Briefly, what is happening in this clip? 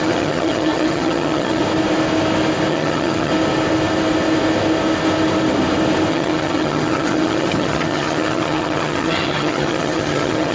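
CNC machining centre milling a pneumatic actuator body under flood coolant: a steady machine whine over the hiss of cutting and coolant spray.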